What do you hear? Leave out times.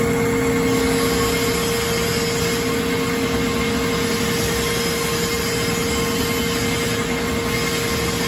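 Horizontal metal-cutting bandsaw running, its blade cutting through a metal tube under flowing coolant.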